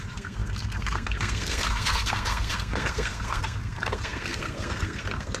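Water splashing and dripping as a cast net is swished in a pond and hauled up out of the water, with many small crackling drips and splashes, busiest a couple of seconds in.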